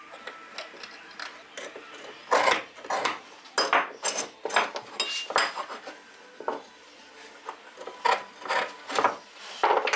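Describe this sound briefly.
A flat steel bar and a steel square handled on a wooden workbench: scattered clicks and knocks as metal is set down and shifted, with a few short scrapes as lines are scratched onto the bar.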